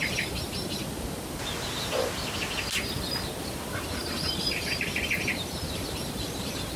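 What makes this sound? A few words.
chirping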